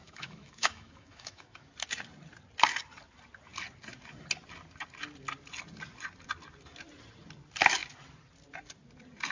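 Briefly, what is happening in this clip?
Giant panda biting and chewing bamboo: irregular crunching.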